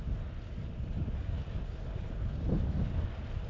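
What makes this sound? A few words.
rooster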